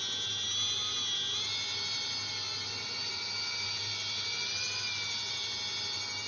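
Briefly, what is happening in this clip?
Electric drill spinning a 400-grit polishing disc on a flexible pad over wet marble. After a single click.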